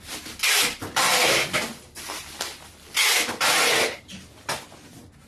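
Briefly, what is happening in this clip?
Black bubble wrap and a white plastic sheet crinkling and rustling as they are folded and laid over a boxed item, in about a dozen short bursts with quieter gaps between them.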